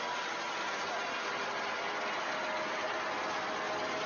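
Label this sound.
mobile crane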